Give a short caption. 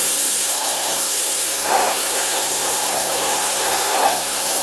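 Gravity-feed paint spray gun hissing steadily as it sprays, in three bursts.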